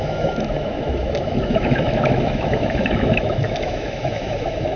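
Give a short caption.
Underwater ambience picked up by a diver's camera below the surface: a steady, muffled water noise with faint, scattered short clicks.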